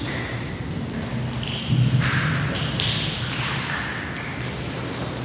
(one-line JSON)
{"title": "Hotel Abandonado, Portugal - Water dripping in hotel abandonado", "date": "2019-04-23 15:21:00", "description": "In a cement room in the basement of the abandoned 'Hotel Monte Palace', water dripping from the ceiling into the puddle on the floor. You can also hear vehicles on the road outside and the distant voices of other people exploring.\nZoom H2n XY mics.", "latitude": "37.84", "longitude": "-25.79", "altitude": "562", "timezone": "GMT+1"}